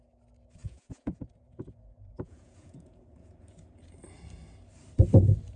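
Wire crimping tool and butt splice connector being handled while splicing a boat's power wire: a run of sharp clicks and taps, some rustling, then a loud clack near the end as the splice is crimped.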